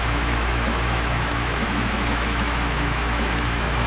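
Four faint computer mouse button clicks, about a second apart, from the randomizer's button being clicked repeatedly. The owner says this mouse isn't clicking like it normally clicks.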